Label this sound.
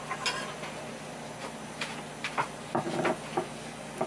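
ceramic plate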